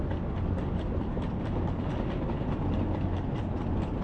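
Steady street noise with a low rumble, and light regular ticks from footsteps on the pavement.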